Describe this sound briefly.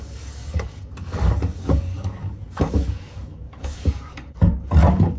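A wooden bird feeder with wire mesh screens being handled and scrubbed in a stainless steel sink.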